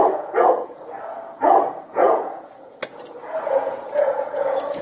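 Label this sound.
dog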